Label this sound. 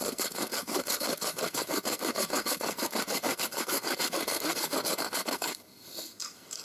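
bow saw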